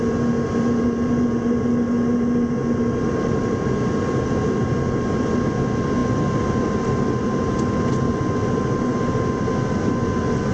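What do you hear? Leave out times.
Cockpit noise of the An-225 Mriya on final approach: a steady rush of airflow and engine noise from its six Progress D-18T turbofans, with several whining tones that drift slowly lower in pitch.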